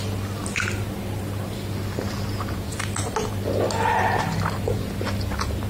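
Close-up chewing of soft steamed momo dumplings, with scattered sharp wet mouth clicks.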